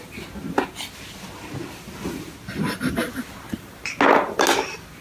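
A baby handling a toy puzzle piece on a puzzle board on carpet: soft rustling and light tapping, then two sharp knocks near the end.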